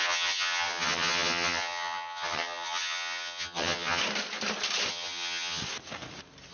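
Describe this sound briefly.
Rapid, repeated hard impacts and cracking of a plastic printer being smashed apart, with a shovel hitting the pieces on concrete.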